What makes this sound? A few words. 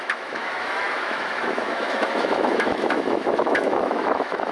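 jeep engine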